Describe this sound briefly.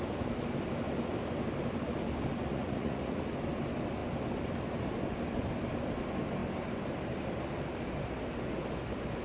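Steady rushing noise of ocean surf and wind.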